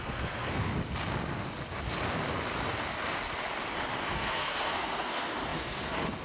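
Steady rushing wind noise buffeting the microphone, with small rises and dips.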